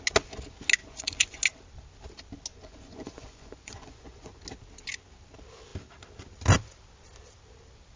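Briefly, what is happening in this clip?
Scattered sharp clicks and taps of a laptop's heatsink and cooling-fan assembly being handled and worked loose from the motherboard.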